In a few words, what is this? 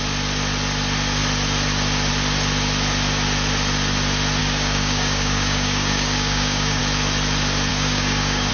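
hiss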